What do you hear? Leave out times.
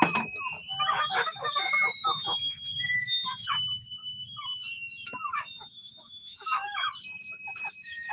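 Several chickens clucking, with high, thin peeping calls throughout.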